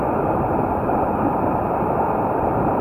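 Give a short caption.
Steady rushing noise of a bicycle being ridden along a paved cycle path: wind over the microphone with tyre rumble on the asphalt.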